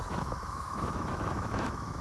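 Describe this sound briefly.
Motorcycle running along a rough dirt road, with wind on the microphone.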